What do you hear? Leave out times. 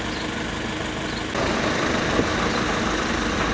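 An engine running steadily at idle.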